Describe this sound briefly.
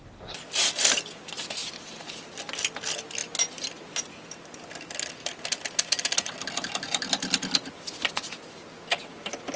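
Metal hand tools clicking and clinking while wrenching on the suspension.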